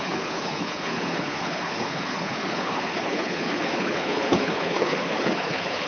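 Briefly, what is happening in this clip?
Model railway trains running on a layout: a steady whirring rumble of small electric motors and wheels rolling on the track.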